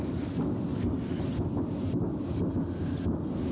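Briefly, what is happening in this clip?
Steady, loud low rumble with an irregular hiss over it.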